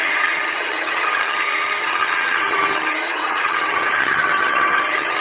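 Electric drill with a paddle mixing bit running steadily at speed, churning drywall joint compound in a plastic bucket, with a steady motor whine.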